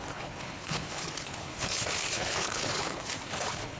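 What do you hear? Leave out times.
Brown paper takeaway bag rustling and crinkling as food boxes and sauce sachets are taken out of it, in two longer spells of crackly rustle, with a few knocks of the boxes on the table.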